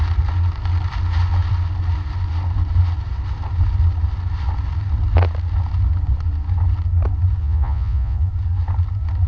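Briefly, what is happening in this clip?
Car driving on a rain-soaked road in heavy rain, heard from inside the cabin: a steady low rumble with a hiss of rain and wet tyres.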